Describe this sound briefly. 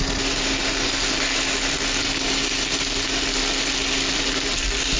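Sliced gourd, green onions and frozen beef sizzling as they are stir-fried in a frying pan, with a wooden spatula scraping and tapping against the pan.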